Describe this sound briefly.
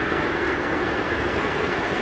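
Electric-hauled freight train of tank wagons approaching and passing, its rumble growing louder.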